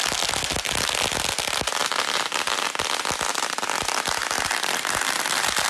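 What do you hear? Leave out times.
Strings of firecrackers exploding in a dense, unbroken rattle of rapid bangs, loud and without pause.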